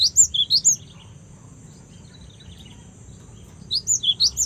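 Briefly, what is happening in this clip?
A young cinereous tit (gelatik batu) singing in bursts.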